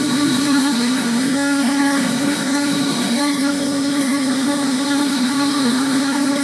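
Multirotor drone's electric motors and propellers whining steadily, heard up close from the drone's own camera. The pitch wavers slightly as the motors change speed while it manoeuvres.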